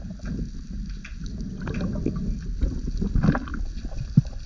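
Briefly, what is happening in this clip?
Water heard through an underwater camera.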